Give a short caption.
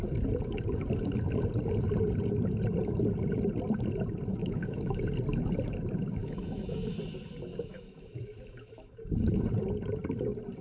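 Open-circuit scuba regulator underwater.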